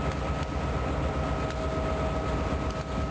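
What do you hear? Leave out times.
Freight train cars rolling past at close range.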